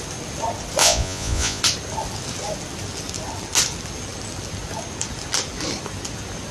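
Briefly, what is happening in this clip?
Sparse sharp crackles and pops, about seven in all, from a smoking tinder bundle of dry grass and thistle heads catching fire.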